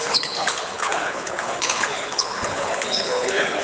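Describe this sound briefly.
Table tennis balls clicking sharply off bats and table during a rally, with more clicks from other tables and a murmur of voices around.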